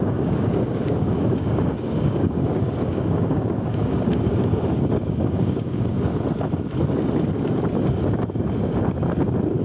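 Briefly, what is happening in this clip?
A motorcycle running steadily at riding speed, with wind rushing over the microphone.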